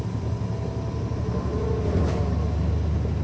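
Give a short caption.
A 2009 NABI 40-SFW transit bus under way, heard from on board: its Caterpillar C13 diesel engine and ZF Ecomat automatic transmission give a steady low rumble, with a thin steady whine from the axles.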